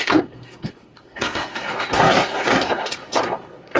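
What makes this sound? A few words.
plastic sheet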